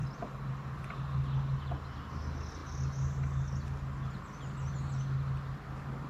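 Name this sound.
bird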